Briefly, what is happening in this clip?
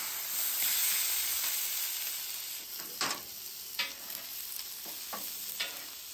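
Chuck roast, onions, carrots and dried chiles sizzling on a hot flat-top griddle, with sharp clicks and scrapes of metal tongs and a spatula as the food is moved onto a sheet pan.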